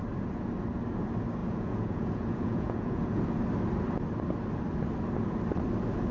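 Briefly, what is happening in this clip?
Car engine and road noise heard from inside the cabin while driving at a steady speed: an even, low drone.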